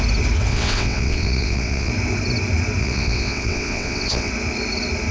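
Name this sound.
cricket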